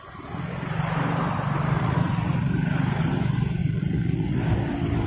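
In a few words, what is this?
engine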